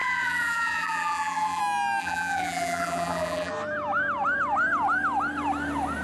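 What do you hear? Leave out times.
Fire truck sirens wailing in long rising and falling sweeps.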